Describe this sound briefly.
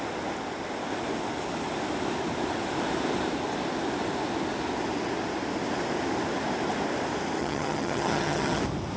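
Heavy ocean surf washing and breaking in a large swell, with wind on the microphone.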